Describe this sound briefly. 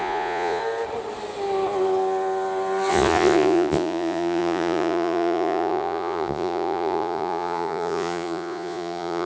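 Racing car engine revving high as it drives up a hillclimb course.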